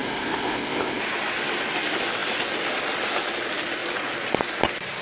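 N-scale model trains running on the layout's track, a steady faint hiss of small wheels and motor. About four and a half seconds in comes a quick cluster of three sharp clicks.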